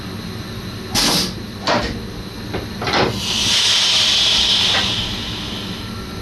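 Three sharp clunks, then a hiss of compressed air venting for about two seconds, in the cab of an NS SGM Sprinter electric train. It is the train's pneumatic system letting out air. Another clunk comes at the very end.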